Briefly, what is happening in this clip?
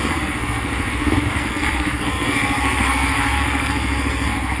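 Motorcycle engine at low road speed.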